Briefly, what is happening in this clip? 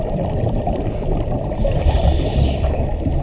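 Underwater sound picked up through a GoPro camera's waterproof housing.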